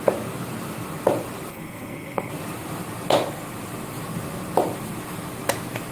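Hands slapping and patting a soft ball of paratha dough: about six sharp slaps, roughly one a second, the loudest near the middle.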